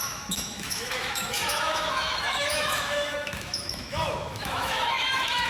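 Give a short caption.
Basketball game in a large gym: voices shouting and calling out over a basketball bouncing on the hardwood court, all echoing in the hall.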